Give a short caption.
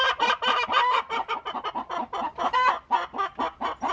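Chickens clucking and cackling in a rapid, continuous string of calls.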